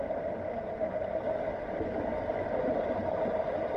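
Shallow rocky stream rushing steadily over stones and splashing around a person lying in the current.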